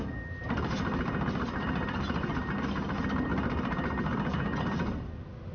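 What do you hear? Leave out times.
Komatsu PC210LC-11 excavator working: dense clanking and rattling from its steel tracks and hydraulics over the diesel engine.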